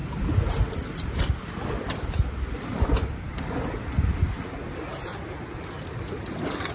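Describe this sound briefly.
Metal panels of two Firebox Freestyle folding stoves clicking and clinking as they are hooked and slotted together, with scattered sharp metal-on-metal ticks. Wind rumbles on the microphone underneath.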